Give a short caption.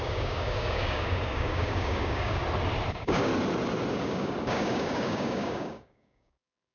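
Hot-air balloon's propane burner firing.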